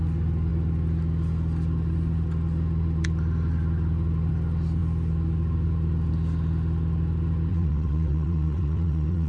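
Steady low mechanical hum of machinery running in the background. A single sharp click about three seconds in, with a few fainter ticks, as the plastic parts of a cordless trim router are worked by hand.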